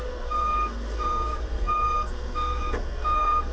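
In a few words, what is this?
reversing alarm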